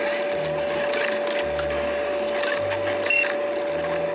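Brother ScanNCut SDX1200 cutting machine running a cut: a steady motor hum, with the carriage and mat motors changing note every fraction of a second as the blade follows the design. Two short, louder high chirps come about three and four seconds in.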